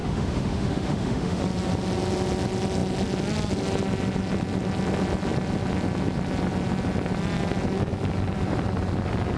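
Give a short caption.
Motors and propellers of a small radio-controlled aircraft, heard from its onboard camera: a steady droning whine with wind rushing over the microphone.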